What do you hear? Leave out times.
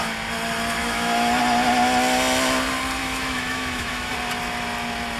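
Radical SR3 RSX race car's motorcycle-derived four-cylinder engine at high revs on track, its note rising and falling with braking, gear changes and acceleration.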